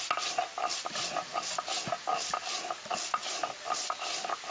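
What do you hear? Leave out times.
Whole cumin seeds being ground on a stone slab (sil-pata) with a cylindrical grinding stone rolled back and forth.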